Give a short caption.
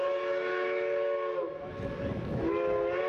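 Chime steam whistle of a 2-8-2T steam tank locomotive (Mount Rainier Scenic Railroad No. 17) sounding the grade-crossing signal.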